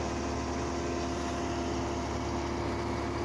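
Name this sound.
baler engine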